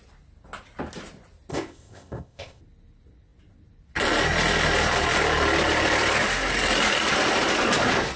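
Handheld cordless power saw running steadily as it cuts through 1¼-inch PVC pipe, starting about three and a half seconds in and stopping shortly before the end. A few light handling clicks come before it starts.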